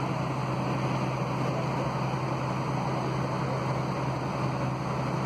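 Truck engine of a truck-mounted aerial platform idling steadily: an even low hum under a constant wash of noise.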